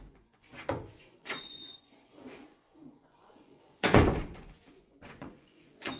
Sound effects > Objects / House appliances
DOORWood-Samsung Galaxy Smartphone, CU Fitting Room, Open, Close Nicholas Judy TDC
A fitting room door opening and closing. Recorded at Goodwill.
close, open, foley, wood, door, fitting-room, Phone-recording